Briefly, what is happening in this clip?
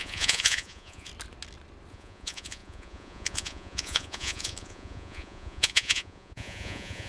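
A car tyre slowly rolling over and crushing objects one after another: bursts of sharp cracks and crunches as plastic toys snap and aluminium drink cans are flattened, over a low engine hum.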